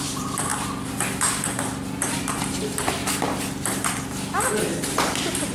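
Table tennis rally: the celluloid ball ticking sharply off paddles and table, about two to three hits a second.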